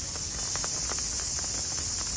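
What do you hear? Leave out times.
Steady rain: a constant high hiss with many faint scattered drip ticks.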